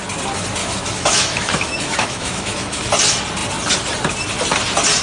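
Magnum ice cream stick-bar production line running, a steady machine noise with a hiss about every two seconds, three times, as the line cycles, and a few sharp clicks in between.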